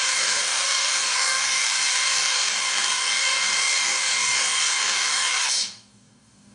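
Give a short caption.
Motorised dispenser gun of the 3M Dynamic Mixing System running with a steady whine, mixing and dispensing two-part body filler onto a spreader.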